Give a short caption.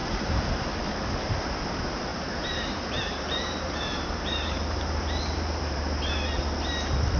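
Birds chirping repeatedly over a steady high insect drone.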